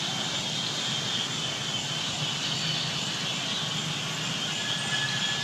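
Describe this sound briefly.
Steady outdoor ambience: a constant high drone of insects over a low, steady hum, with no distinct events.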